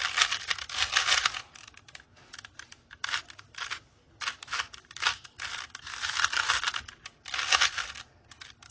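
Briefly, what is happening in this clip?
Plastic 3x3 puzzle cube being turned by hand during a solve.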